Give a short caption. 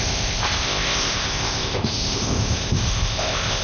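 Carpet steam-cleaning extractor and wand: a steady machine drone with the hiss of hot water spraying and being sucked up through the wand.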